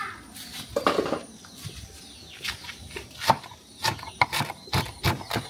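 Chef's knife chopping bitter leaf on a wooden cutting board: quick sharp knocks of the blade on the board, about three a second, starting about two and a half seconds in.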